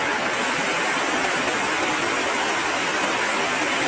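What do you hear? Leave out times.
Heavy rain pouring steadily on corrugated metal roofs and trees, a dense even hiss.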